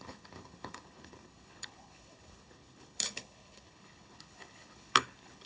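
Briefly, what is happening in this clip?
Small handling sounds of a plastic desk telephone being put back together: scattered clicks and knocks of plastic parts, and a screwdriver working a screw into the handset shell.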